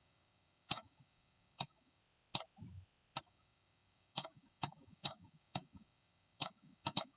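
Computer mouse clicking: about eleven single sharp clicks at uneven intervals, roughly one every half second to a second, with a quick double click near the end.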